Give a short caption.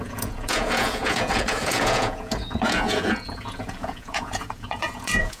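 Clatter and handling noises of washing up and cleaning.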